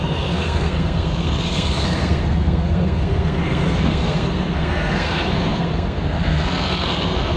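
Car cabin noise while driving: a steady low drone from the engine and road, with a hiss that swells and fades several times.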